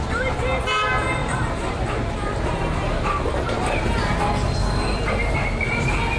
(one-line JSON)
{"title": "Sao Paulo, walking down the street", "latitude": "-23.54", "longitude": "-46.63", "altitude": "742", "timezone": "Europe/Berlin"}